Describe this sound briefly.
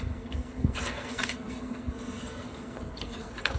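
Handling noise close to the microphone.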